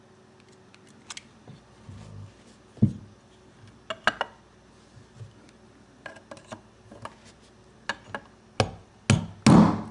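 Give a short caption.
A hammer tapping a pin punch to drive out the mainspring housing pin of a Norinco 1911A1 pistol frame, with the pin held tight by mainspring pressure. A few scattered light taps come first.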